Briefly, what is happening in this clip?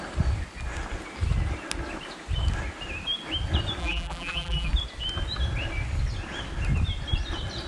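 Woodland songbirds singing, a steady run of short high chirping notes repeated throughout, with a low uneven rumble underneath.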